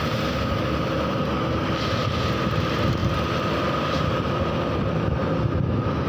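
Steady road traffic noise from close behind a coach bus: engine running and road noise, with a steady high whine.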